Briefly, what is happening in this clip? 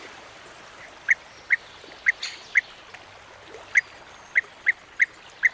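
European bee-eaters calling.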